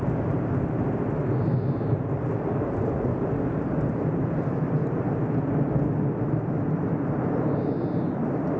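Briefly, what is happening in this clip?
Airbus A380 jet airliner flying overhead.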